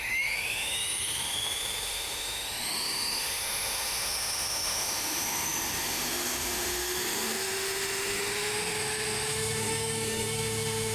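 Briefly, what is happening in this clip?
Align T-Rex 450 Pro electric RC helicopter spooling up.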